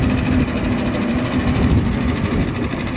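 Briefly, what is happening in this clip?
Suffolk Super Colt cylinder lawnmower's small petrol engine running steadily as the mower is pushed along mowing grass.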